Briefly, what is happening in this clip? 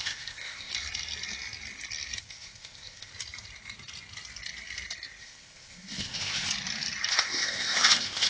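Battery-powered Thomas TrackMaster toy engine running along plastic track, its small motor whirring and rattling steadily.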